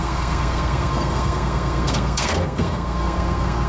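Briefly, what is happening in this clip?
Excavator's diesel engine running steadily at a constant speed.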